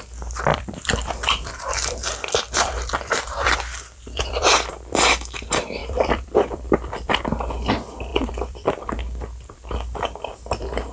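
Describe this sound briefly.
Close-miked mouth sounds of eating bacon potato pizza.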